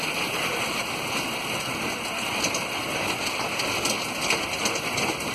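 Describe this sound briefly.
A vehicle driving along a dirt forest track, heard from inside the cabin: a steady mix of engine, tyre and wind noise, with a few faint rattles.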